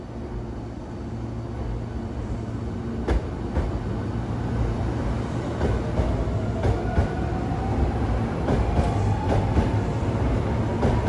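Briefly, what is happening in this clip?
Hankyu 1300 series electric train accelerating along the platform.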